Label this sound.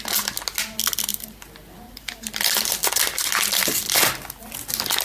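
foil wrapper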